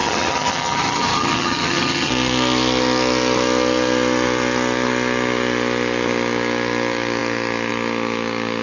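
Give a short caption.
Garden pulling tractor's engine running hard at high, steady revs under load.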